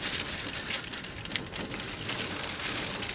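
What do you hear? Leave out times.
Rain and strong wind from the thunderstorm feeding the tornadoes: a steady rush of rain with many close drops striking, rising and falling in gusts.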